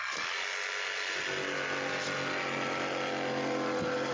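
Electric jigsaw cutting through an extruded polystyrene insulation board (Styrodur 3000 CS). The motor starts up and runs at a steady speed as the blade saws the foam.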